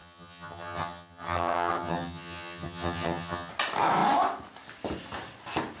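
Fur-lined winter boots being pulled on by hand: rustling and rubbing of the boot shafts and clothing, with knocks of feet on a wooden floor. Two louder swishes, about one and three and a half seconds in, are the loudest sounds.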